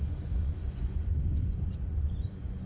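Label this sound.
engine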